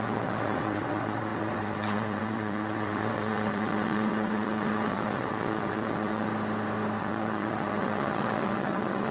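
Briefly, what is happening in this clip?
Bad Boy ZT Elite zero-turn mower running while mowing, its engine holding a steady drone.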